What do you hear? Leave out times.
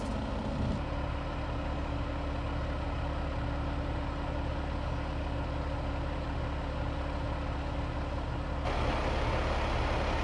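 Fire engine's diesel engine idling steadily.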